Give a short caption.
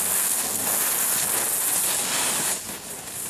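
Electric Flowers ground-bloom spinners (small category 1 fireworks) spinning with a steady loud hiss and no bangs.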